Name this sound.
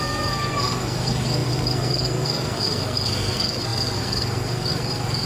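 cricket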